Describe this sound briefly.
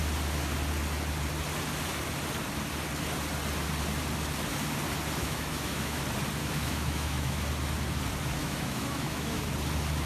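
Steady low drone of a river tour boat's engine under the rushing noise of its churning wake water.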